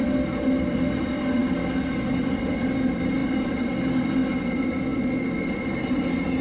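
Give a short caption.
Train running steadily, a continuous drone made of several steady tones.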